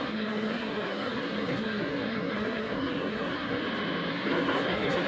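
Steady jet aircraft noise, a high whine over dense noise, growing fuller about four seconds in.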